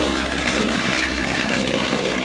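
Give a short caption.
Stampe SV4C vintage biplanes in flight.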